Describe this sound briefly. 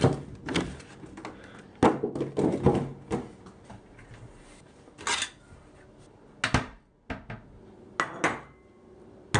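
Kitchen clatter of dishes and cupboards: a string of irregular knocks, clinks and scrapes as a plate is handled and set down on a wooden table.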